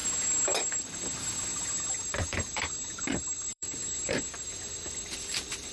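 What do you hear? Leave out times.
Kitchen handling sounds at a wok of chicken curry.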